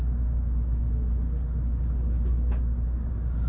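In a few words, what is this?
bullet train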